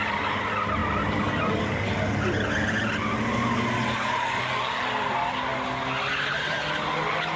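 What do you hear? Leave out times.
Several skid plate race cars running together on the track: engines revving, and the steel skid plates fitted in place of the rear tyres scraping and grinding along the asphalt.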